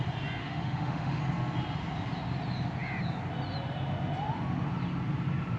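Steady low hum of distant traffic, with a siren-like tone rising in pitch about four seconds in and a few short chirps.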